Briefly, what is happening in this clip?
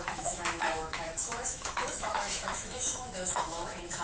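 Indistinct background talk, a voice too muffled for its words to be made out, coming and going in short phrases.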